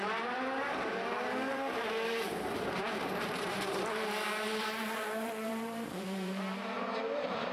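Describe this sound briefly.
Turbocharged four-cylinder boxer engine of a 610 hp Subaru Impreza GC8 hillclimb car.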